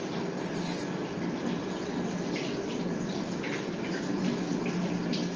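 Steady rushing background noise with a low hum, and a few faint light ticks.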